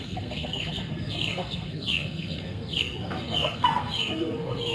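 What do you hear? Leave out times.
Chickens calling and clucking.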